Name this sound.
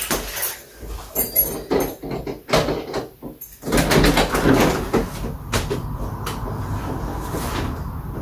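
door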